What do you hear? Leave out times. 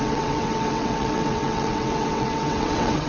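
SCR enclosed rotary-screw air compressor running steadily: a constant machine noise and hiss with a high steady whine.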